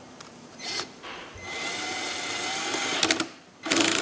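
Milwaukee 12-volt cordless screwdriver driving a screw through a metal plate into timber. A brief run, then a steady run of about a second and a half that ends in a few sharp clicks, then another short run near the end.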